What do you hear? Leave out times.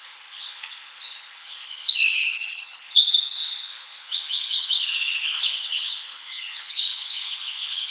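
Songbirds singing in a busy chorus.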